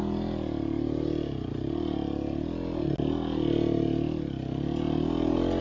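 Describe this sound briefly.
Off-road dirt bike engine being ridden, its revs rising and falling continuously.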